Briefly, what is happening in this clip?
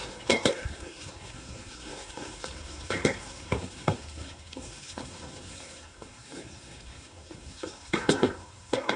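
Food sizzling in a metal cauldron over a wood fire as diced tomatoes go in and are stirred with a wooden spoon, the spoon knocking against the pot several times with a ringing clang.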